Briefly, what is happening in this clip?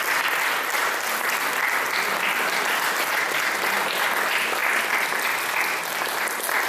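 The last chord of a classical guitar rings and fades.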